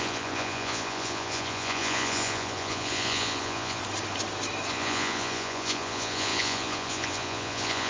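A small dry brush rubbing lightly over the raised, sculpted scales of a snake miniature: soft, scratchy strokes with many small ticks as the bristles catch the scale edges, laying on a dry-brushed highlight.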